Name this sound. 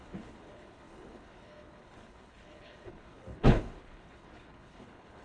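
car engine cranking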